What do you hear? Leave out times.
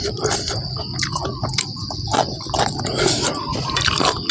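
Close chewing and crunching of spicy chicken-feet salad and raw greens, heard as many short wet clicks.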